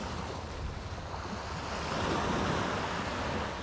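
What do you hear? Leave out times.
Sea waves surging and washing against the rocks at the foot of the cliff, rising and falling in several swells. A steady low wind rumble on the microphone runs underneath.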